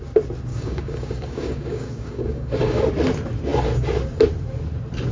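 A cloth rubbing and wiping over the fan's parts to clean off dirt, as an irregular scrubbing noise. There is a small knock about half a second in and a sharper one near four and a half seconds in.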